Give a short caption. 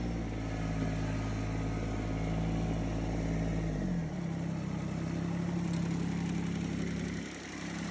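Kubota BX1850's three-cylinder diesel engine running steadily at a raised speed.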